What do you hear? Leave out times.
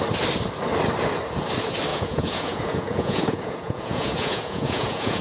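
A passenger train running directly overhead, heard from between the rails: a loud, dense rumble and clatter with repeated bangs as the wheel sets pass, over a steady hum.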